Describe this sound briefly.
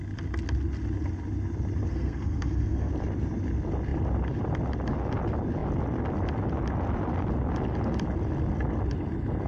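Wind rushing over the microphone while riding a bicycle, with a low rumble of tyres on rough, cracked asphalt and scattered small clicks and rattles.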